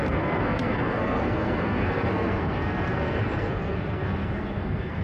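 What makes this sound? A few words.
car door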